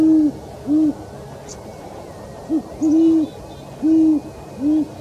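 Great horned owl hooting: six deep hoots in two groups, two near the start and four from about two and a half seconds in, some notes drawn out longer than others, over a steady hiss.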